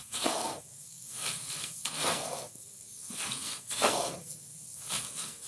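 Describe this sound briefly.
Unhusked paddy being scooped from a heap with a metal scoop and poured into a jute sack.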